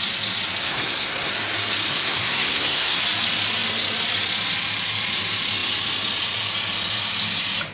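Diesel engine sound from an N scale locomotive's sound decoder, played through its small speaker as a steady hissy rumble. It cuts out briefly near the end.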